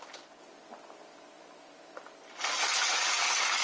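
A plastic tumbler of iced apple juice being drunk from through a straw and handled: a noisy rattling burst of about a second and a half starts about two and a half seconds in and ends with a sharp click.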